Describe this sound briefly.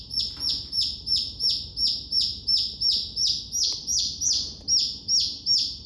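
Chicken chick peeping.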